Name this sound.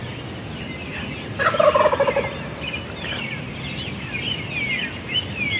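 turkey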